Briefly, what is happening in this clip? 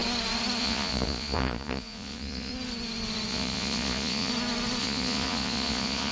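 3DR Iris+ quadcopter's electric motors and propellers buzzing at close range: a steady hum with a high whine above it, the pitch shifting early on as it manoeuvres.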